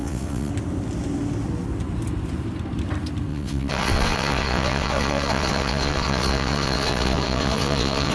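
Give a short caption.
Low engine and road rumble of a moving vehicle, changing character several times.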